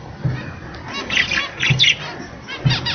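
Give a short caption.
Small cage birds chirping: short, high chirps and squawks repeated irregularly throughout.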